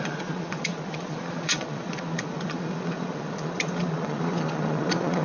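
Light, scattered clicks of an Allen key turning a small screw out of the cosmetic cover on an outboard's lower-unit gear case, with one louder click about one and a half seconds in.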